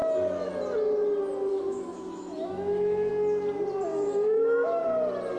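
A group of white wolves howling together in chorus: several long howls overlap, each sliding up and down in pitch and held for a second or more.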